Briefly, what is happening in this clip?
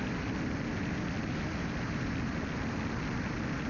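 Light aircraft's engine and propeller droning steadily, heard from on board with airflow noise over the airframe.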